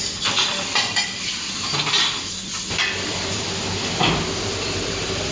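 Pre-rinse spray hissing onto crockery in a stainless steel sink, with dishes clinking and knocking together several times, over a steady low hum.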